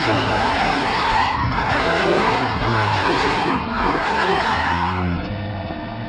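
Onboard sound of an Audi R8 GT3 race car spinning out at speed: its V10 engine note under tyres squealing and skidding, the skid noise strongest in the middle of the spin and dying away near the end.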